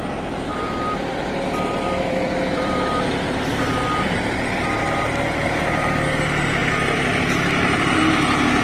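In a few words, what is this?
backup alarm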